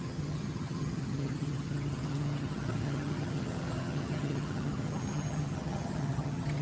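Steady low rumble of a motor vehicle engine running, holding an even level without revving.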